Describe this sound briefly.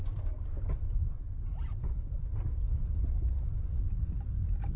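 Steady low rumble of wind buffeting the camera's microphone aboard a small boat at sea, with scattered light knocks and clicks.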